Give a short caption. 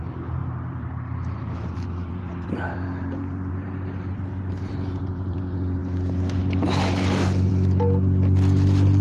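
Scattered light clicks and knocks.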